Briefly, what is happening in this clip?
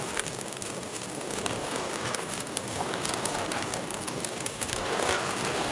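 Wood fire in a fireplace crackling: a dense run of small pops and snaps over a steady hiss, swelling a little at times.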